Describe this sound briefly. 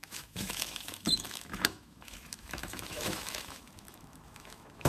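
Plastic mail pouch crinkling and rustling as it is carried, with a sliding glass door being opened.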